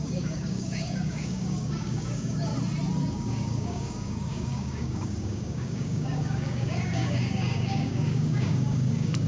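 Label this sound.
vehicle engine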